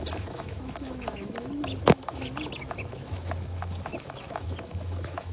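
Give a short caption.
A crowd of domestic ducklings peeping, many short high chirps overlapping.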